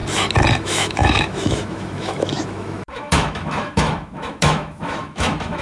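A dog grumbling in short repeated bursts, about two a second, which fade out. About two and a half seconds in, a cat bats at a plastic cat flap in a door, and the flap clacks several times.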